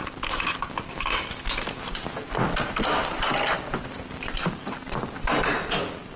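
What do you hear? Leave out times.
Hurried footsteps on a wooden floor and a string of irregular knocks and clatters as dishes and objects are handled and a wooden cabin door is pulled open.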